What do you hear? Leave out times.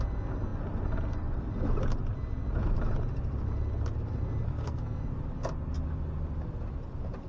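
SOR CN10.5 intercity bus driving, its diesel engine running with a deep drone.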